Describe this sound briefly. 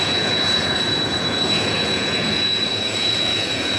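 Kawasaki T-4's jet engines running steadily on the ground, a constant high-pitched whine over a rushing roar.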